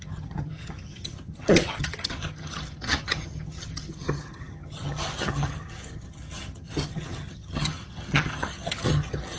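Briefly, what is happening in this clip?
Close-up eating sounds: irregular wet clicks, smacks and chewing noises from people eating pizza, with occasional rustling.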